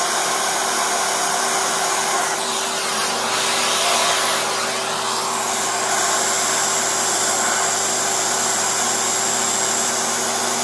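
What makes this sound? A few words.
CNC router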